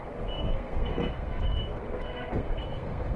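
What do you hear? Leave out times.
A vehicle's reversing alarm beeping.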